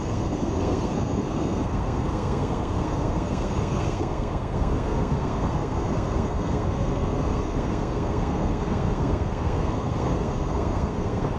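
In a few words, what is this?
wind noise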